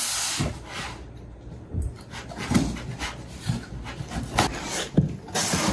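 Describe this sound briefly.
Cardboard shipping box being handled and opened, with irregular scrapes, rips and rustles of cardboard and packing paper.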